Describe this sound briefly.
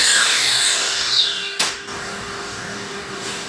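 A sliding compound miter saw starts up with a rising whine and runs at full speed while it cuts through a wooden board. When the trigger is released, the blade winds down with a falling whine.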